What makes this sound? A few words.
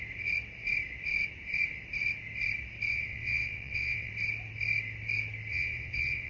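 cricket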